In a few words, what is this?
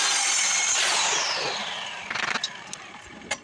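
circular saw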